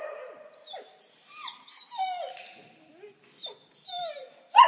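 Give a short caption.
Dog barking and yelping.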